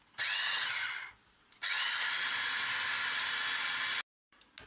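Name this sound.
blender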